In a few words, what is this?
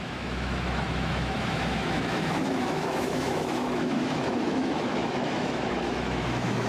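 railbus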